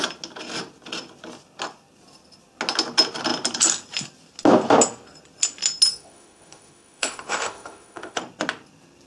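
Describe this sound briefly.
Irregular metallic clicks, clinks and taps of a hand tool and metal parts against the opened aluminium clutch-side case of a 156FMI motorcycle engine, during work on its centrifugal oil filter.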